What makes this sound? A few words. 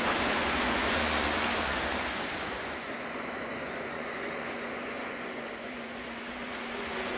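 diesel locomotive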